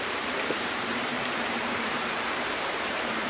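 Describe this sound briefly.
Steady rushing of a forest stream.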